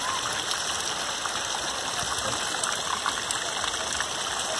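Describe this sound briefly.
Steady rush of flowing water at a hot spring pool.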